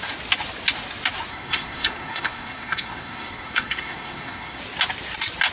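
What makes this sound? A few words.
screwdriver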